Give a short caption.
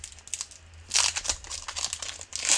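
Foil wrapper of a Pokémon trading-card booster pack crinkling and tearing as it is opened and the cards pulled out.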